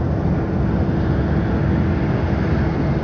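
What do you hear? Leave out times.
Steady industrial drone from the Deeside Aluminium factory, a constant hum over an even rumbling noise with no breaks. It is the noise nuisance the residents complain of, reading 60 to 62 decibels on a sound level meter.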